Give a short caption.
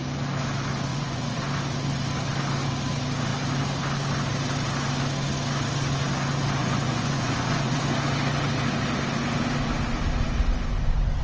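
Harvest machinery running steadily: a loud mechanical rush.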